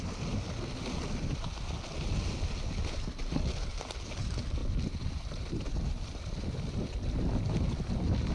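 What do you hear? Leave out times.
Wind buffeting an action camera's microphone on a mountain bike riding at speed, with the tyres rolling over dry fallen leaves and forest floor.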